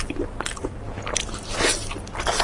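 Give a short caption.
Close-miked eating of braised beef rib: biting and chewing, with many small mouth clicks and a few louder smacks, over a steady low hum.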